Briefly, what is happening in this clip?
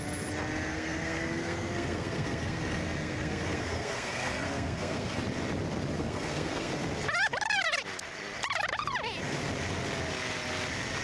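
Suzuki Gixxer single-cylinder motorcycle running at road speed with wind rushing over the microphone.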